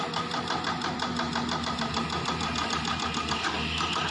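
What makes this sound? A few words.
excavator engine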